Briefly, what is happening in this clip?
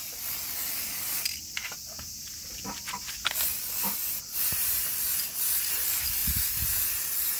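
Holts clear-coat aerosol spray can hissing in long passes over a car body panel.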